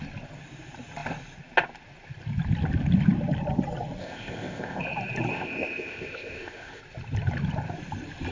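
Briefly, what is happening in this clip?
A scuba diver's regulator breathing heard underwater.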